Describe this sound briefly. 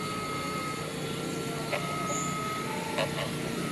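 A distant engine running steadily, with a few sharp clicks.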